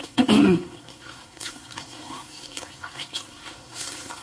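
Close-miked chewing of sushi and a seaweed hand roll: many small wet clicks and mouth sounds, with a short hummed "mm" about half a second in.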